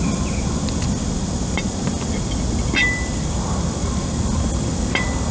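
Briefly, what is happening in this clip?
Three sharp clicks of eggshell and fingers against a porcelain plate as a hard-boiled duck egg is peeled over it.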